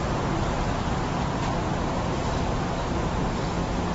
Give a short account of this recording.
Periodic beeps from overhead speakers along the Edmonds train platform warn commuters of the impending arrival of the southbound Everett-Mukilteo-Edmonds-Seattle passenger train, called the "Sounder." People can be heard queuing up to board the four cars, headed to exciting jobs downtown. The train pulls in, loads, and continues on its way.